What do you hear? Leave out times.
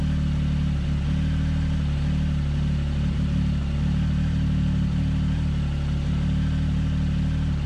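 A few faint clicks.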